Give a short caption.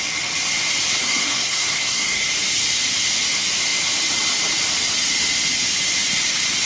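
Concrete pump running while concrete is pumped through the delivery line: steady machine noise with a strong high hiss and a steady high whine, starting abruptly.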